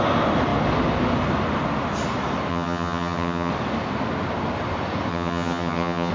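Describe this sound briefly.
A Network Rail HST measurement train with Class 43 diesel power cars passing.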